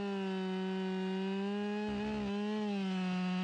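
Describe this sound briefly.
Husqvarna 572XPG two-stroke chainsaw: the throttle is blipped a few times, the engine drops back to idle.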